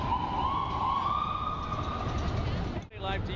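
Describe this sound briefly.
A distant siren wailing, rising slowly in pitch in two long sweeps, over a steady low rumble of outdoor noise.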